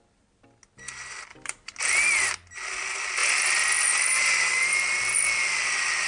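Electric drill boring a pilot hole into a small wooden handle. The drill whines into life about one and a half seconds in, stops for a moment, then runs steadily with a wavering motor pitch.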